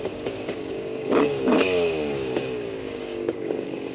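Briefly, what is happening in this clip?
Dirt bike engine running under way along a trail.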